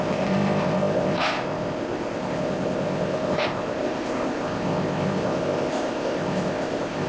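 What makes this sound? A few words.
welding machine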